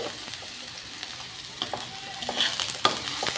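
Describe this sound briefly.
Chopped garlic and onion sizzling steadily in hot oil in a wok, with a spatula scraping and knocking against the pan in short spells as the aromatics are stirred.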